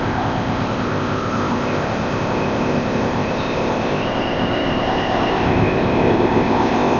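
New York City subway train running past through the station, a continuous rumble of steel wheels on rail that grows louder, with a faint high whine of wheel squeal over it.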